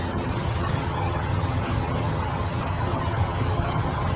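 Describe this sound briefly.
Steady low electrical hum and hiss of room noise, with a faint high-pitched chirp pulsing on and off at an even rapid rate throughout.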